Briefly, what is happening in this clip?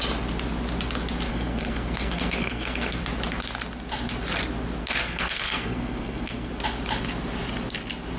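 Small metal parts of a radio-control car's driveline, the new aluminum CVD axles, clinking and clicking as they are handled.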